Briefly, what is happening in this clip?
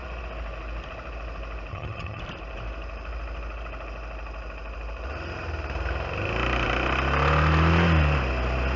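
Trail motorcycle engine running steadily at low speed on a dirt track, with a few short knocks.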